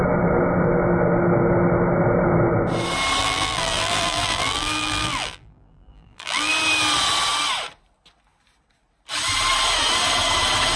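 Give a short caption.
Electric drill boring a concealed-hinge cup hole in plywood with a hinge boring bit in a jig. The drill runs in a series of bursts.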